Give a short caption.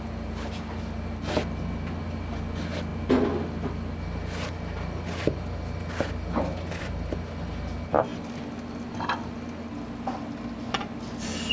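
Restaurant kitchen work: scattered short knocks and clicks of utensils and cookware over a steady machine hum.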